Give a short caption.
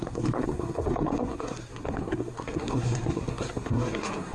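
Mountain bike rolling fast down a rocky dirt trail: tyres crunching over stones and roots, with constant clattering and knocking from the bike as it is shaken over the rough ground.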